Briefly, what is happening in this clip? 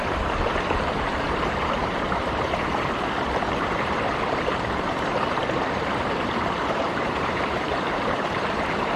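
Steady rushing of a shallow rocky creek flowing over stones.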